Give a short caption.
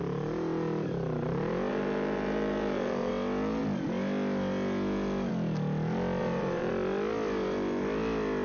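Yamaha MT-25's 250 cc parallel-twin engine running under the rider, its pitch rising and falling again and again as the throttle is opened and closed on a rough dirt track.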